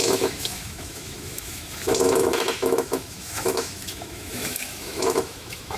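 Radiator drain petcock being twisted open by hand: short creaking, rasping bursts with clicks, loudest near the start and again about one and a half seconds in.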